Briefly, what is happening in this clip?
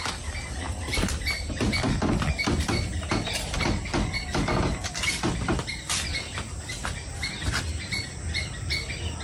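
Morning birdsong: many small birds chirping over a low rumble.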